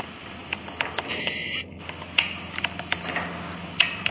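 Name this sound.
insects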